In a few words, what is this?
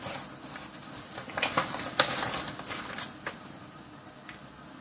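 handling noise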